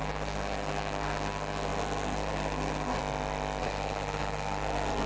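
Steady electrical mains hum in the recording, a constant buzzing drone that does not change.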